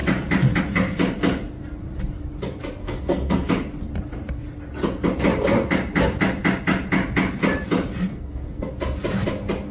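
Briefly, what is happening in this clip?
Lie-Nielsen router plane paring a wooden tenon. After a quieter stretch of handling with scattered clicks.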